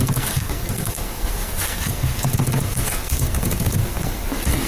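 Typing on a computer keyboard: an irregular run of key clicks, coming fastest around the middle.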